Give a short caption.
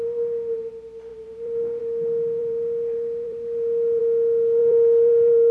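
Loudspeaker playing a steady pure tone at about 462 Hz, tuned to a glass beaker's resonant frequency to shake it apart.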